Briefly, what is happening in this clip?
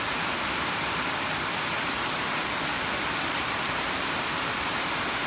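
Heavy rain falling steadily, an even hiss with no let-up.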